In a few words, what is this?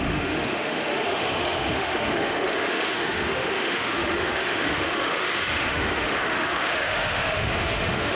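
jet engine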